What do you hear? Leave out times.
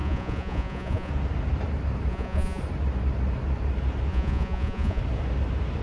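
Heavy diesel trucks creeping along under the load of a house on a trailer: a steady low engine rumble.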